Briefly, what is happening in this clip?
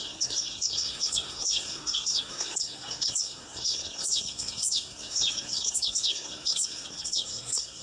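Many birds chirping at once: a dense, continuous chorus of short, high chirps, each dropping quickly in pitch.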